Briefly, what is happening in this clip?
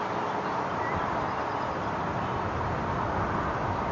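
Newag Impuls EN63A electric multiple unit pulling away, a steady rumble of running gear with a faint steady tone running through it.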